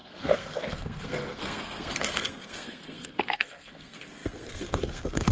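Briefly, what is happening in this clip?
Grass and burdock leaves rustling and crackling right against the microphone as a burdock flower stalk is handled among them.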